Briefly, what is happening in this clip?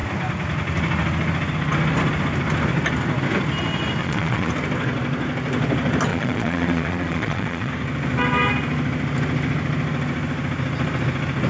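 Vehicle engine running steadily, heard from inside the cabin in wet street traffic.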